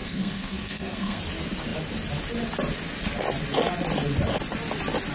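Light clinks and scraping of small steel bowls as turmeric spice paste is mixed by hand, with a few sharper taps about three to four seconds in. A steady high hiss runs underneath.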